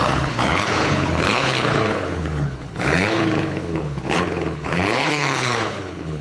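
Freshly rebuilt Lancia Fulvia Zagato 1600 narrow-angle V4 engine pulling the car away, its pitch rising and falling about four times as the throttle is opened and closed, then fading near the end as the car moves off.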